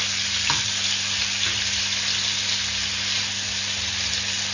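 Raw chicken breast pieces sizzling in hot oil in a nonstick frying pan, a steady hiss, with a few short clicks of a metal fork against the pan as the pieces are pulled apart.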